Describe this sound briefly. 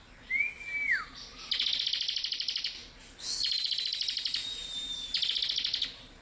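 Bar-winged prinia (ciblek) singing steadily.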